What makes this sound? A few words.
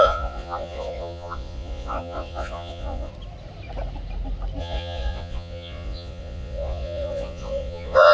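rooster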